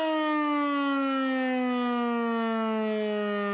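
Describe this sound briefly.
E57 electromechanical motor siren sounding the 'Feueralarm' fire-brigade signal.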